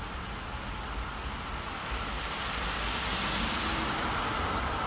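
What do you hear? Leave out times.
Road traffic with a heavy vehicle's engine rumbling steadily.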